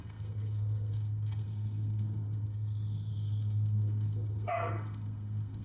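A six-week-old Rough Collie puppy gives a single short yip that falls in pitch, about three-quarters of the way through, over a steady low hum.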